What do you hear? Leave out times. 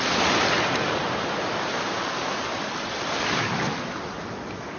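Ocean surf breaking on a beach.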